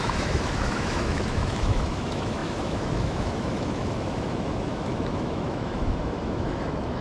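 Small waves washing and lapping steadily over a shallow rocky reef flat, with wind rumbling on the microphone.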